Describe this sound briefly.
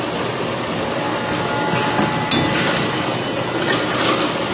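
Multi-head piston filling machine running: a steady mechanical clatter with several sharp clacks from the machine's moving parts.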